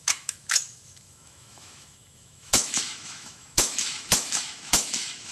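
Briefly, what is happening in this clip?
Shots from a suppressed 5.56 mm carbine, fired one at a time at an uneven pace.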